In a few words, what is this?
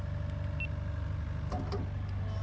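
diesel engine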